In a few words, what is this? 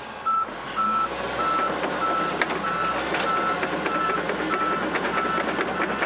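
excavator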